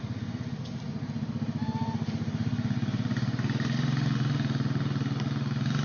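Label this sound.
vehicle engine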